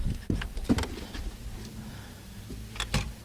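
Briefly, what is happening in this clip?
Boat motor running steadily at trolling speed, with scattered knocks and rattles of gear being handled on the boat.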